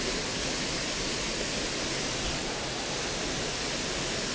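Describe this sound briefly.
Small waterfall pouring over rock ledges into a creek pool: a steady rushing of water.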